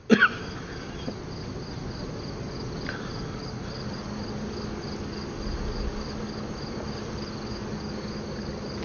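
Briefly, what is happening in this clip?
Crickets chirping in a steady, fast pulsing trill.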